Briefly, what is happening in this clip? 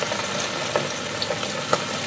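Marinated beef strips frying in hot oil: a steady sizzle with scattered pops and crackles, easing off slightly over time.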